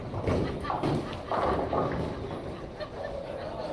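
Bowling ball crashing into the pins early on, a sharp clatter of pins, amid the din of a busy bowling alley with people's voices and a loud call or shout about one and a half seconds in.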